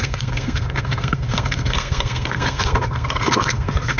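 A paper planner being worked into a clear plastic jelly cover by hand: rustling and scraping of plastic against paper with many small clicks. It gets louder near the end.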